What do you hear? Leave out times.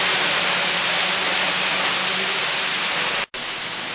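Model passenger train rolling past close by.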